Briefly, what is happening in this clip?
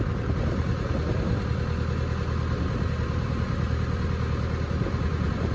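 A motorboat's engine running steadily under way, with water rushing and splashing past the hull.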